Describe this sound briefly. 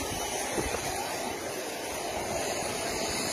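Steady rushing hiss of aircraft turbine engines running.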